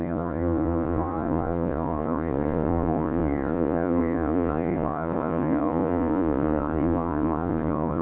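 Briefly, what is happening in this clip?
A field of modified stock cars running together behind the pace car: a steady, droning mass of engine noise with indistinct voices over it, dull and muffled like an old videotape recording.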